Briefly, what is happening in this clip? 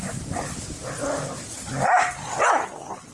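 Several dogs, mostly Australian Shepherds, play-fighting.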